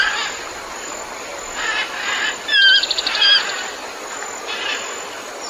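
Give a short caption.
Wild birds calling.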